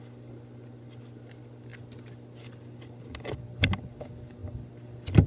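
Several light clicks and knocks over a steady low hum, starting about halfway through, with the sharpest about three and a half and five seconds in.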